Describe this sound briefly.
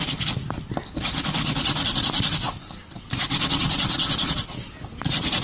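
Hand-drill fire making: a wooden spindle spun back and forth between the palms, grinding in the notch of a wooden hearth board.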